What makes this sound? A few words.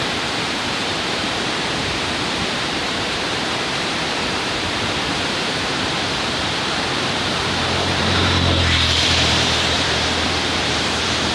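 ambient noise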